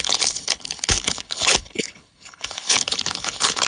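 A 2022 Topps Allen and Ginter trading card pack being torn open by hand, its crimped silvery wrapper crinkling and tearing. The sound comes in two spells of tearing and rustling, with a short pause about halfway through.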